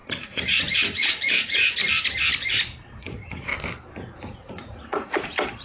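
Young chicks peeping in a quick run of high chirps for about three seconds. A few sharp finger snaps come near the end, calling the chicks over.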